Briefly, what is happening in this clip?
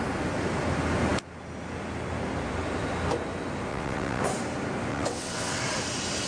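Steady loud hissing, like rushing air, over a low hum from shop machinery.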